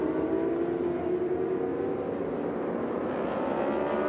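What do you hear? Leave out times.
Racing motorcycle engines at high revs, several superbikes going by on track, their pitch climbing steadily as they accelerate.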